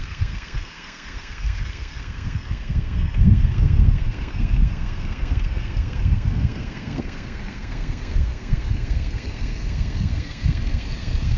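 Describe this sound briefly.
Shallow mountain stream running over stones, a steady rush of water.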